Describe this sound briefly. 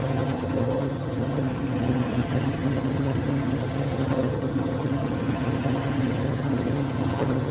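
Drill press motor running with a small sanding drum in its chuck, sanding the edge of a plywood block pushed against the drum from the side.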